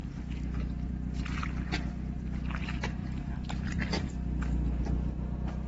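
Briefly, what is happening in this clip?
Footsteps in deep wet mud: white sneakers squelch and suck as they sink in and pull free, in irregular steps. A steady low rumble lies underneath.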